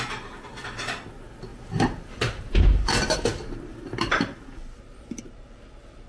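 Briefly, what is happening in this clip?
Dishes and cutlery being handled in a kitchen.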